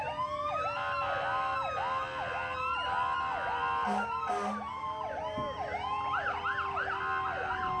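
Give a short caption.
Several fire truck sirens sounding at once as the trucks pass close by: fast repeating yelp sweeps overlapping slower rising-and-falling wails, with a lower tone that sinks slowly in pitch throughout.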